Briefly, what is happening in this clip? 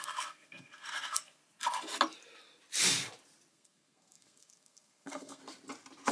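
Hand reamer scraping round the freshly drilled control holes in the wooden top of a 1950 Silvertone archtop guitar, a few short rasping strokes.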